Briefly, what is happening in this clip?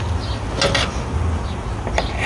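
Scattered sharp metal-on-wood clicks and knocks as staples are pried out of a wooden bee package box and its metal feeder can is worked loose.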